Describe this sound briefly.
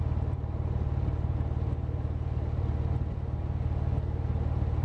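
Boat engine running steadily under way, a deep, even drone.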